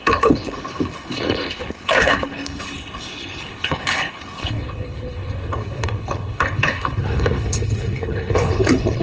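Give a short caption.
A kitchen knife chopping cooked meat on a wooden cutting board, in two quick runs of rapid chops separated by scattered single knocks.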